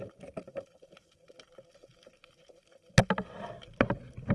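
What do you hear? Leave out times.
Underwater camera audio: a faint steady hum.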